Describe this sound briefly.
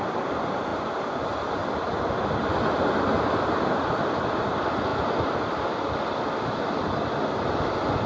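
Small waves breaking and washing up a sand beach.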